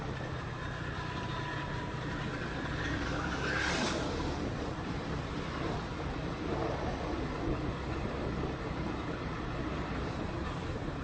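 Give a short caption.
Motorcycle engine running steadily while riding, with road and wind noise.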